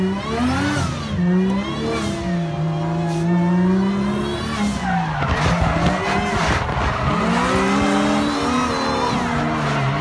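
Drift car engine revving up and down again and again over tyres squealing and skidding, heard from inside the car's cabin as it drifts close behind another car.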